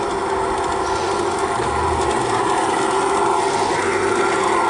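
G-scale model Santa Fe diesel locomotive running along garden railway track with a steady hum, growing gradually louder as it draws nearer.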